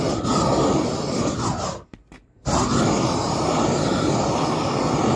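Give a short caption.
Propane roofing torch burning steadily as it heats the underside of a roll of torch-on cap sheet: a loud, even rushing of flame.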